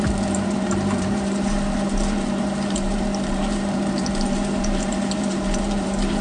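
Battered minced-chicken pieces deep-frying in hot oil in a wok: a steady sizzle with many small crackles, over a steady low hum.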